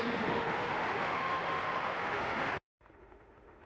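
Audience applauding, a dense steady clatter of many hands. It cuts off abruptly about three quarters of the way through, giving way to a much quieter background with faint light taps.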